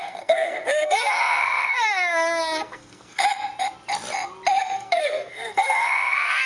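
A young Jack Russell terrier howling with its muzzle raised, answering a toddler's wailing fake cry; the high howls and the crying overlap in long wails, some sliding down in pitch.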